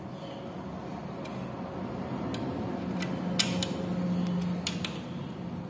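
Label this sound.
metal parts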